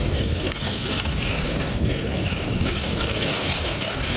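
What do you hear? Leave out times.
Loud, steady rush of wind buffeting the camera microphone during a fast ski descent, mixed with skis scraping and hissing over the snow.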